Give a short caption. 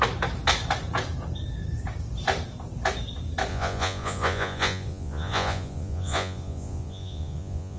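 Cardboard being cut for a template.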